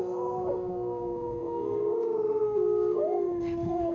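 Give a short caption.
Wolves howling in chorus, several long gliding howls overlapping at different pitches.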